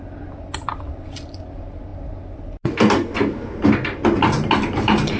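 A quiet room with a single click, then a run of clicks and paper rustling as printed sticker sheets are handled on a wooden desk.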